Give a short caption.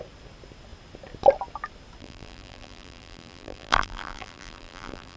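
Muffled knocks and clicks picked up underwater beneath an ice hole.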